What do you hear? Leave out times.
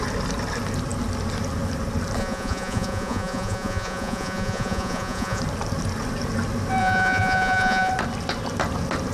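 Steady bubbling of singaras frying in a kadai of oil, with the squelch of gram-flour batter being mixed by hand in a metal bowl.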